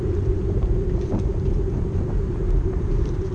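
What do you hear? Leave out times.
Small boat's outboard motor running at a steady speed: a constant low rumble with a steady hum on top.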